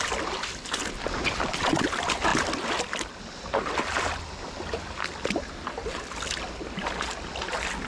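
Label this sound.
wading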